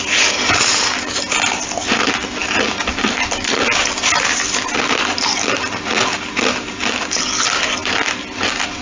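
A person chewing a mouthful of crushed dyed ice, with irregular crisp crunches about twice a second.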